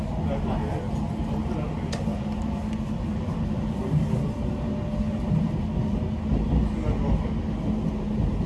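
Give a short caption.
Inside an electric commuter train pulling out of a station and gathering speed.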